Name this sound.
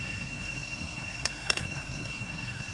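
wood fire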